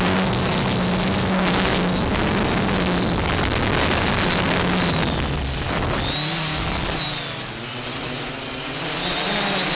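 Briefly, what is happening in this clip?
Quadcopter motors and propellers buzzing, heard through the onboard camera with rough noise over them.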